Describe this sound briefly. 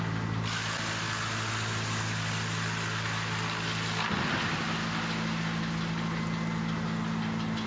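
15 ton/hour drum wood chipper running, its motors and drum giving a steady low hum. In two long stretches a harsher rushing noise joins in, starting and stopping abruptly, as wood fed on the chain-plate conveyor is shredded in the drum.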